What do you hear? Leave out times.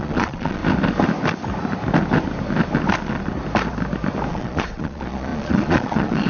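Nylon puffer jacket rustling against a handheld phone's microphone.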